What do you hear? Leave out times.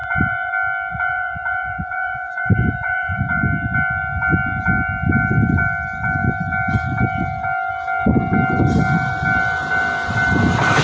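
Level-crossing warning bell ringing in a steady repeating two-tone pattern, over an irregular low rumble.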